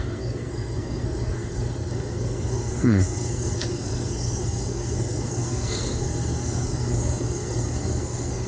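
Summer insects, crickets, trilling steadily over a low, even background hum. About three seconds in, a brief falling pitched sound stands out, followed a moment later by a sharp click.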